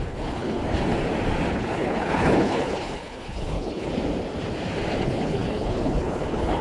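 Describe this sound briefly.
Sea waves washing onto the shore, with wind buffeting the microphone.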